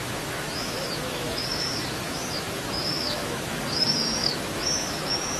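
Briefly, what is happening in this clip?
A small songbird calling.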